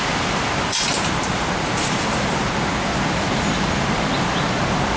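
Steady background hiss of room and outdoor ambience. A few sharp clicks come about a second in, the loudest a quick double, with another about two seconds in. Several faint, short high chirps follow near the end.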